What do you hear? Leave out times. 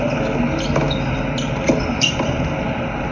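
A short tennis rally.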